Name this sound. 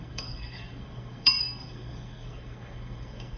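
spoon and bowl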